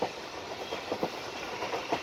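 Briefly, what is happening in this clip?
Train running on the rails, heard from aboard: a steady rumble of wheels on track with a regular clickety-clack as the wheels cross rail joints.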